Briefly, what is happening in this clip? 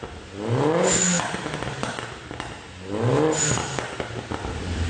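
Turbocharged 1.6-litre four-cylinder of a 2013 Mini Cooper JCW (R56), running a tuned ECU, downpipe and pop-and-crackle map, blipped repeatedly on the dyno.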